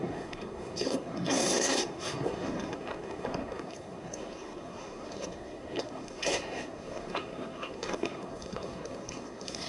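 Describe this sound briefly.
Close-miked mukbang eating of braised kimchi with pork back ribs: chewing and biting with frequent small clicks and snaps.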